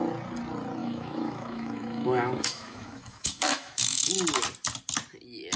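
Two Beyblades spinning on a plastic stadium floor with a steady whirring, then, from about halfway, several sharp clacks and short rattles as they hit. The new variant bey's pop-out blades have deployed, and the hits drain its spin.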